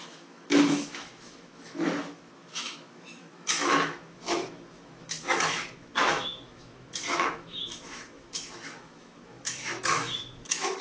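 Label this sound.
spatula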